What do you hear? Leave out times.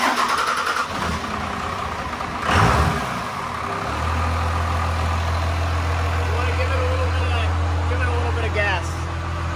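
A 12-valve Cummins 5.9-litre inline-six diesel in a Dodge Ram being started right after a fuel filter change and priming of the fuel system.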